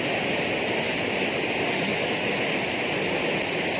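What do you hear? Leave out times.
Steady rushing of flowing water at a dam, an even noise that neither rises nor falls, with no distinct knocks or calls.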